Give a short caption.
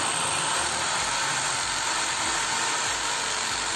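Buildskill Pro 500 W 13 mm impact drill running steadily at full speed, its masonry bit boring into a wall until it goes all the way in.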